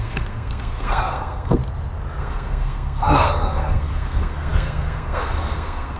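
A man breathing out heavily in three long sighing breaths about two seconds apart, the middle one loudest, over a steady low rumble, with a couple of sharp clicks.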